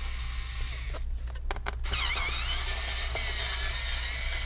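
Small cordless electric precision screwdriver whirring as it backs out a laptop bottom-cover screw. The whirring stops for most of a second about a second in, with a few clicks, then resumes with a wavering whine.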